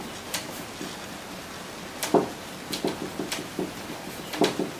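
Paint being dabbed and pressed by hand onto a stretched acrylic canvas: soft irregular taps, sparse at first, with the loudest about two and a half seconds in, then a quicker run of taps.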